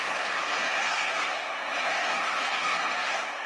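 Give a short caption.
Freight train of coal-loaded open wagons rolling past, with wheels clattering rhythmically over rail joints and points.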